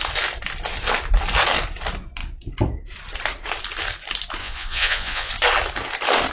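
Baseball card pack wrappers crinkling and tearing as packs are opened by hand, a quick run of short rustles.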